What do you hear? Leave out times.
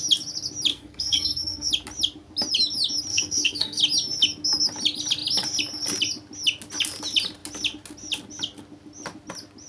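Domestic chicken chicks peeping nonstop: rapid, high-pitched, downward-sliding calls from several birds at once.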